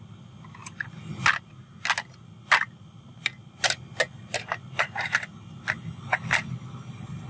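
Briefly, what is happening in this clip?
Cast aluminium ingots being knocked out of an upturned steel muffin-tray mould.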